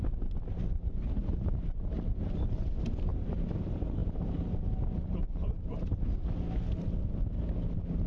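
Wind buffeting the microphone over the steady drone of a boat's outboard motor running under way.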